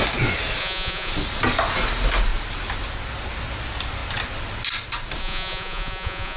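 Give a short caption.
Sharp clicks from inside an opened LG plasma TV as its board connectors are worked on.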